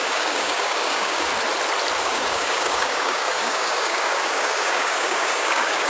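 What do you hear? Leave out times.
Shallow rocky river rushing over stones: a steady, even sound of running water.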